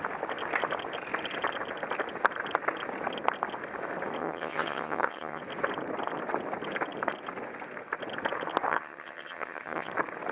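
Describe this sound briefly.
Mountain bike rolling fast down a rocky dirt trail: steady tyre noise on gravel and dirt, with frequent short clicks and knocks as the bike clatters over rocks and roots.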